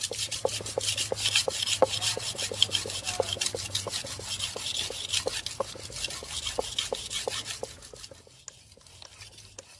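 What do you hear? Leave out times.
A steel knife blade scraped back and forth across a wet red clay brick used as a whetstone, in quick rasping strokes, as the edge is honed.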